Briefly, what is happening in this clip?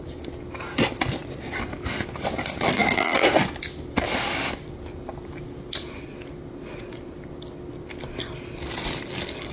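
Close-up eating sounds of a crispy breaded chicken sandwich being bitten and chewed: quiet chewing broken by scattered crunchy bursts.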